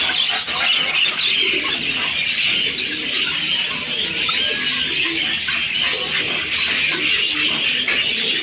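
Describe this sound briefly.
Many caged small birds chirping and twittering at once: a dense, unbroken chorus of short high chirps at a steady level.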